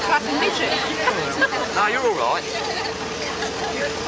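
Overlapping chatter of several people talking at once, with no single clear voice, over a steady faint hum.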